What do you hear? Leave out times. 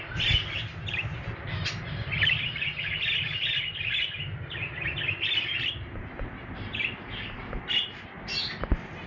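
English (exhibition-type) budgerigars chattering and warbling without a break, with frequent sharp high chirps mixed in.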